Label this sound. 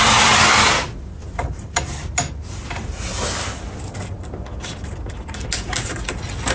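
saw on rail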